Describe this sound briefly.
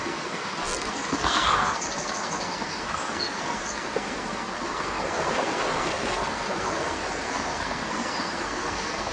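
River water rushing steadily.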